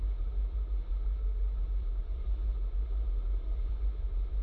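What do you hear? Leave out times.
Steady, loud wind rumble on the microphone of a camera riding on a moving electric bicycle, with an even hiss of road noise above it.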